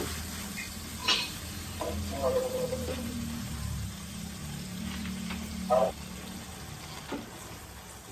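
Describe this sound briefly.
Garlic and chili flakes sizzling in oil in a nonstick wok, stirred with a spatula that scrapes and knocks against the pan a few times.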